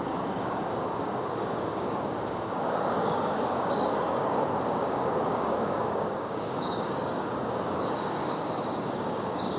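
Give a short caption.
Woodland ambience: small songbirds singing in several short bursts of quick, high, trilled phrases over a steady low background hum.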